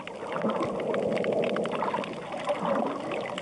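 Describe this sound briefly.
Water moving around an underwater camera: a dull rushing and gurgling that swells and fades unevenly, with scattered faint clicks.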